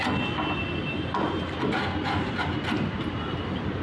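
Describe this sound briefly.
Wheel pizza cutter rolled through a baked thin-crust pizza on a wooden board, its blade scraping and knocking on the wood in a series of irregular strokes.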